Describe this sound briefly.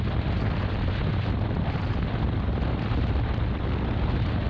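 Harley-Davidson Road King's V-twin engine running at road speed under a steady roar of wind buffeting the microphone.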